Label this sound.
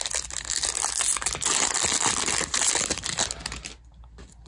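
card pack wrapper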